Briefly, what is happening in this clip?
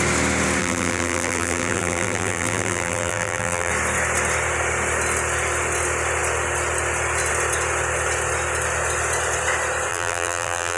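Hadimba thresher running steadily while threshing a harvested crop.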